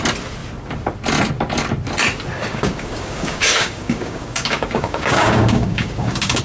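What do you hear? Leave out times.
Ratchet wrench with a 10 mm socket clicking in quick runs, backing out the bolts that hold the radiator to the fan shroud, with scattered sharp clicks and knocks of the tool against metal between the runs.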